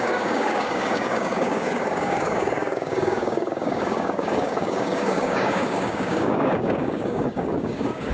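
Airbus H130 (EC130) helicopter lifting off and climbing away overhead: a loud, steady rush of turbine and rotor noise with a rapid rotor beat.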